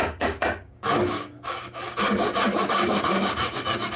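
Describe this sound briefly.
Hand tools working sassafras dovetails: sharp chisel clicks and knocks.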